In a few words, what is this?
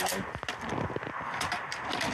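clicks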